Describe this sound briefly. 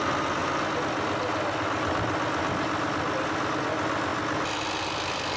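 The County 1124 tractor's six-cylinder Ford diesel engine runs steadily while its loader crane's hydraulics work, lifting logs.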